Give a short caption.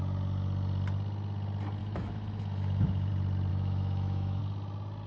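Yanmar mini excavator's diesel engine running steadily, its note swelling and easing as the hydraulics work. Over it come several cracks and crashes of old timber and debris breaking as the bucket tears at the garage wall.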